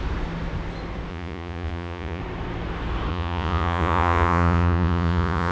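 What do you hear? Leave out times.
Car driving on a road: a constant low rumble of road and engine noise.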